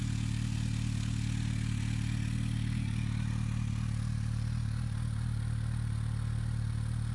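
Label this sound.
motorcycle engine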